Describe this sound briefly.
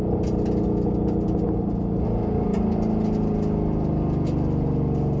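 Engine heard from inside a drag-racing car: idling at the line.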